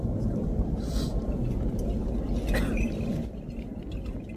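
A low, uneven outdoor rumble that drops in level about three and a half seconds in.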